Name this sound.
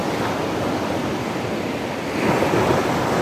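sea waves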